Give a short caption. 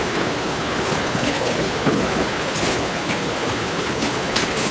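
Chalk tapping and scratching on a blackboard as characters are written, with a few faint ticks over a steady hiss of room noise.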